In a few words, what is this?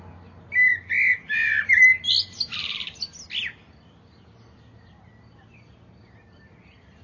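bird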